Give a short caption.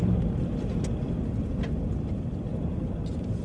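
Car engine and tyre noise on an unpaved clay road, heard from inside the vehicle. The engine note dips early.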